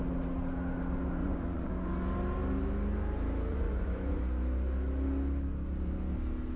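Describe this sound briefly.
Chevrolet Caprice's LT1 V8 heard from inside the cabin, pulling hard under load on a road course. Its pitch climbs and holds as it accelerates between corners.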